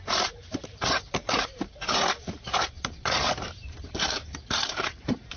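Steel mason's trowel scraping off excess wet mortar along a straightedge on a fresh screed strip of render: a quick series of short, irregular scrapes.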